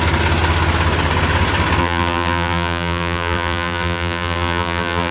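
Massey Ferguson 245 DI tractor's three-cylinder diesel engine running steadily, with an even, fast low pulse.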